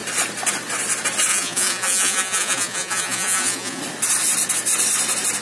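Pen writing on paper by hand: a run of short, quick scratching strokes, with a brief lull about three and a half seconds in before the strokes pick up again.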